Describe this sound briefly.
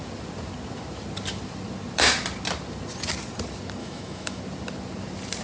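Scattered sharp clicks and taps of trading cards and a clear plastic card holder being handled on a tabletop.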